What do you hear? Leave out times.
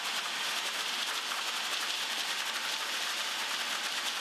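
Old three-phase electric machine with a gearbox running with a loud, steady whir, its speed adjuster being turned by hand while it runs.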